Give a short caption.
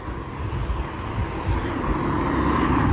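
A vehicle approaching on the street.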